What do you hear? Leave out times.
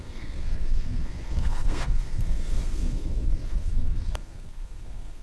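Massey Ferguson 5712 SL tractor's four-cylinder diesel engine running.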